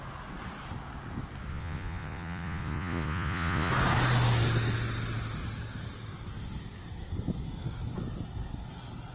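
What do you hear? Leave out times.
Road traffic on a wide multi-lane road: a steady wash of car and tyre noise.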